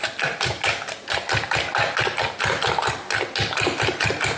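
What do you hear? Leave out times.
Eggs and sugar being beaten by hand in a glass bowl, a metal utensil clinking rapidly and evenly against the glass.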